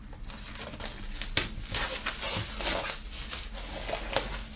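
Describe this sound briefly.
Plastic shrink-wrap being slit with a folding knife and pulled off a hardcover photo book: crinkling and tearing of the foil with scattered small clicks and rustles.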